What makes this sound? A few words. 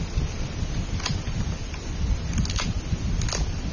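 knife cutting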